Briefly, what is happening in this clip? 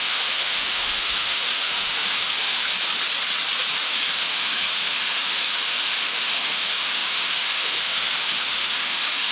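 Small waterfall falling in thin strands onto rock, a steady splashing hiss of water.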